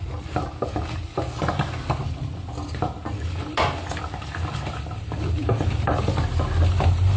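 A wooden spoon stirring diced vegetables frying in a stainless steel pot, with a light sizzle under irregular scrapes and clicks of the spoon against the pot. There is one sharper knock about three seconds in.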